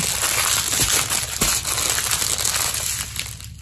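Clear plastic wrapping crinkling as a bundle of diamond-painting drill bags is handled, quietening near the end.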